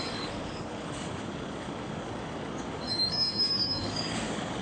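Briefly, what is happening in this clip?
Diesel single-deck bus pulling away and passing close by.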